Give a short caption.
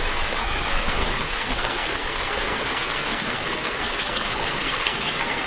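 Water of a shallow stream running over a stony bed, a steady rushing hiss.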